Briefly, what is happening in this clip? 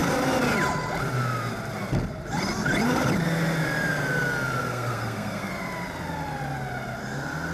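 Traxxas Slash RC truck's electric motor whining, its pitch rising and falling as the throttle is worked, picked up by a camera mounted on the truck.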